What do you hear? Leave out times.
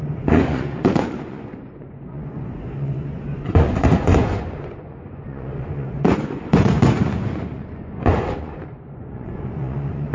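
Fireworks display.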